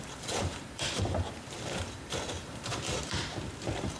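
A wooden spatula stirring and pushing moist bread cubes around in a pot, with soft scrapes and two sharp knocks of the spatula against the pot, about a second in and a little past three seconds.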